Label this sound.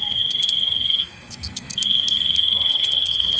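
insect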